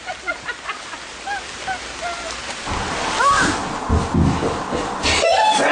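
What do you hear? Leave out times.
Startled screams and laughter from people being made to jump in scare pranks, with bits of talk in between.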